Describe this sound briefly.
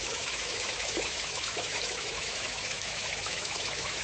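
Pond water trickling and splashing steadily in a small tiled koi pond, with koi churning the surface.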